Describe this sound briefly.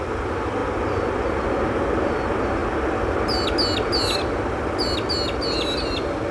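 Jet engines of a Boeing 787-8 airliner (Rolls-Royce Trent 1000s) during the landing rollout.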